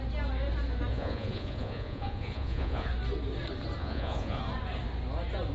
椰油村, Koto island - In the convenience store inside
In the convenience store inside, The island's only modern shops